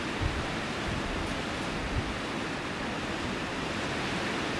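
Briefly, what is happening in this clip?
Steady wind blowing through long grass, with gusts buffeting the microphone in a few short low thumps.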